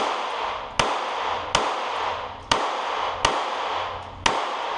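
Pistol fired six times at an uneven pace, roughly one shot a second, each report followed by a long echo off the walls of an indoor range.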